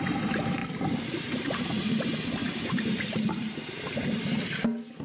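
Kitchen sink sprayer running water through a removed P-trap to flush out sludge, with water splashing and spattering into a stainless steel sink. The spray stops abruptly with a click about four and a half seconds in.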